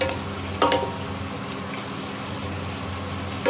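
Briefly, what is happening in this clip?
Catfish pieces with krachai and green peppercorns sizzling in a wok while a spatula stirs them, scraping and clacking against the pan now and then.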